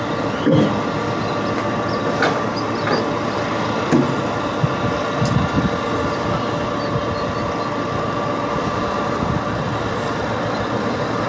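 A heavy vehicle's engine running steadily, with a few sharp metal clanks, the loudest about half a second in and others about two and a half and four seconds in, as ratchet tie-down straps and their hooks are pulled off a flatbed trailer.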